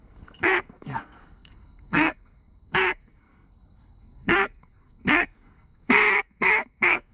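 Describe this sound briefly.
Mallard duck call blown in quacks.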